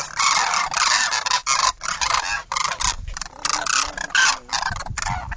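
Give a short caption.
A flock of demoiselle cranes calling together.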